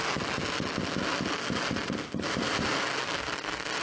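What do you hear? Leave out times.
NICO 'Jeeton Star' 300-shot, 30 mm fireworks compound cake firing.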